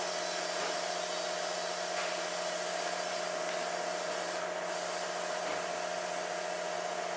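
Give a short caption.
Compressed air hissing at a tyre changer over a low steady hum.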